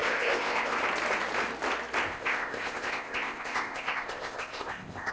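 Audience applauding, loud at first and dying away near the end.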